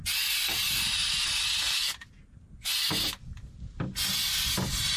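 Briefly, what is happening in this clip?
Aerosol can of spray-on rubber coating hissing as it is sprayed.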